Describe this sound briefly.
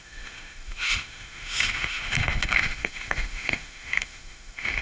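Skis scraping and chattering on snow during turns down a steep slope, with scattered sharp knocks and crackles.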